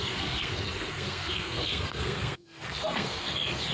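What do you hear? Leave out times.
Birds chirping in the background: many short, falling chirps overlapping.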